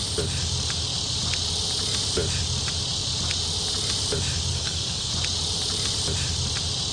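A steady, high-pitched chorus of insects singing in the summer field, with faint footsteps ticking at walking pace on gravel and grass.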